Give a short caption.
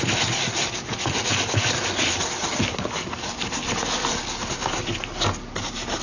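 Small stiff brush scrubbing dust out of the leather lining inside a baseball glove: quick scratchy back-and-forth strokes.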